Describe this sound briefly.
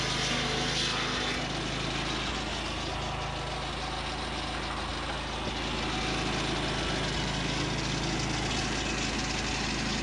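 Lucas Mill swing-blade sawmill's 18 hp Vanguard V-twin engine running steadily as the circular blade cuts lodgepole pine.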